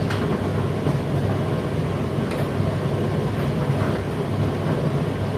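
Indesit IDC8T3 8 kg condenser tumble dryer running mid-cycle: a steady low hum of the motor and drum, with a few faint light clicks.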